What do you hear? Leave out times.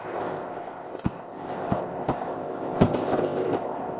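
Distant shotgun shots at a duck hunt.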